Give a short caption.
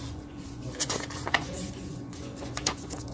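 Pen writing on paper and sheets of paper rustling as pages are handled.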